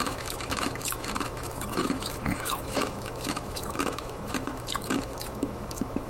Sound effects > Human sounds and actions
FOODEat-Blue Snowball Microphone Ice Cubes Nicholas Judy TDC
Someone eating ice cubes.